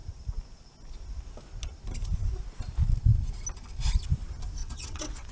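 Rubber wiper refill with its metal backing strip being slid through the metal hooks of a windshield wiper blade: scratchy rubbing and small clicks, more of them about four seconds in, over a low rumble.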